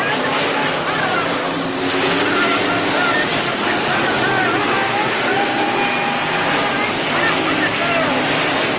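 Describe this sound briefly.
Several IMCA sport modified race cars with V8 engines racing laps around a dirt oval. The engines rise and fall in pitch as the cars come through the turns and down the straights.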